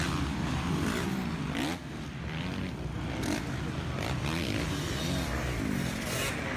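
Several motocross bikes racing on a dirt track, their engines revving up and down in overlapping rising and falling notes, with a brief dip in the noise about one and a half seconds in.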